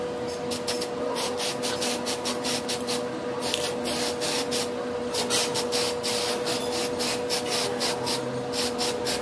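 Aerosol spray-paint can hissing in many short, rapid bursts as a metal bracket is painted, over a steady hum; both stop near the end.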